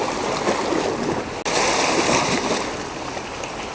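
Sea waves washing and churning over shore rocks, with a louder surge of surf about one and a half seconds in.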